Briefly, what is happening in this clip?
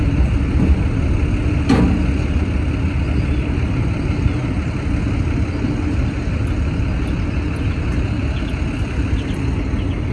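Steady low hum of motor vehicles running nearby.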